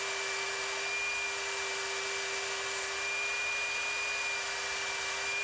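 HVLP spray system running during finish spraying: a steady hiss with a constant whine and a lower hum underneath, the higher whine wavering slightly in pitch.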